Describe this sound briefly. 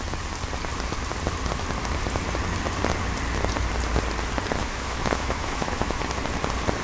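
Rain falling on an umbrella overhead: a dense, even patter of many small drop ticks.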